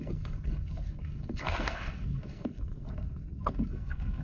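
Water splashing around the kayaks, with one louder splash about one and a half seconds in and a few light knocks near the end, over a low wind rumble on the microphone.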